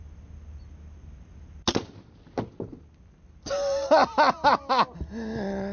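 A crossbow fires with a single sharp snap about two seconds in, followed within a second by two fainter knocks. Then voices break into short excited exclamations.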